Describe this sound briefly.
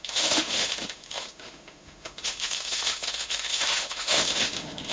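Foil wrappers of Bowman baseball card packs crinkling and tearing as the packs are ripped open by hand, in repeated bursts with short pauses between.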